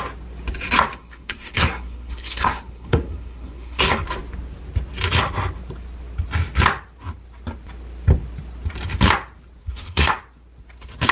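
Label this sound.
grinder, knife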